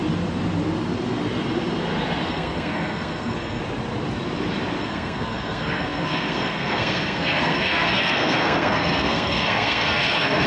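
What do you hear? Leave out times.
Small twin-engine business jet taking off, its rear-mounted jet engines at takeoff power through the roll and lift-off.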